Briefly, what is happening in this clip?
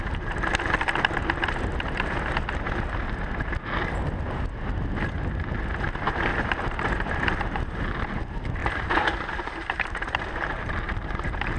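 Downhill mountain bike ridden fast down a dirt forest trail: wind buffets the camera microphone while the tyres run over dirt and stones and the bike rattles with many sharp knocks throughout.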